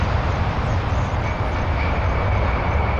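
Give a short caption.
Four jet engines of a Boeing 747 airliner running loudly in a steady rumbling roar as it rolls out along the runway just after touchdown.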